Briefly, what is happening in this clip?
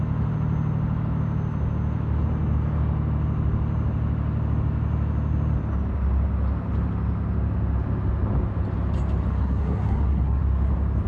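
Fishing trawler's engine running with a steady low drone.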